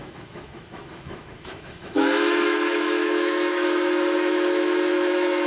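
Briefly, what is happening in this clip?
Arcade & Attica steam locomotive's whistle blowing two long blasts, a short one and a long one, the standard signal for a grade crossing, as the train nears the crossing. After the whistle the locomotive and its passenger coaches roll past close by, their wheels clicking rhythmically over the rail joints.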